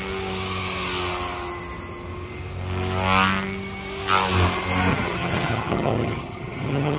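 Align TB40 electric RC helicopter in flight, its rotor whirring at a 2750 rpm headspeed and its motor whining, the pitch rising and falling as it manoeuvres. It gives loud whooshes from the blades a little under three and a half seconds in and again about four and a half seconds in.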